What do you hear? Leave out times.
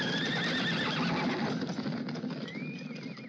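A herd of horses galloping past in a dense rumble of hoofbeats, with several wavering whinnies.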